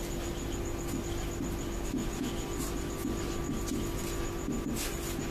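Marker pen writing on a whiteboard: short faint strokes and scratches of the felt tip, two or three a second, as letters are written.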